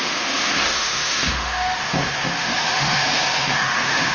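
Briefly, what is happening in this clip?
INALSA Dura Clean handheld vacuum cleaner's 800-watt motor running with a steady hiss and whine.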